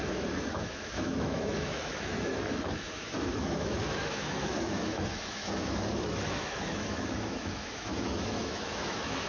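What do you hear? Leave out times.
Hot water extraction carpet wand pulled across carpet, its vacuum suction rushing steadily.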